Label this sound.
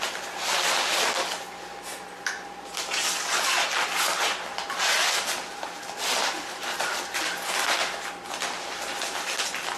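gun case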